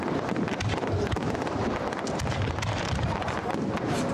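Dense professional firework barrage: a continuous low rumble of launches and bursts with many sharp pops and crackles layered over it.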